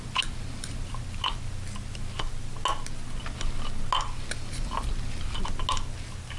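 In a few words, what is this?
screwdriver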